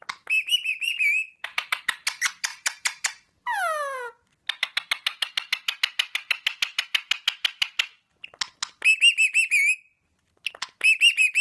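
Indian ringneck parakeet calling loudly. It alternates warbling trills with long runs of quick, sharp repeated chattering notes, and gives one falling whistle about three and a half seconds in.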